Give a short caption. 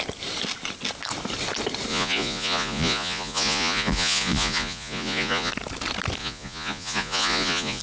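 A person chewing a mouthful of cheeseburger.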